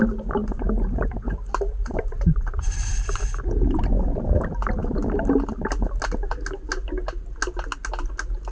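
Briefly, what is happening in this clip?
Water heard from underwater: a steady low gurgling rumble.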